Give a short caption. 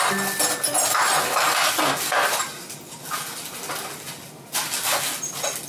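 Dishes and cutlery clattering as tableware is handled on a wooden dining table.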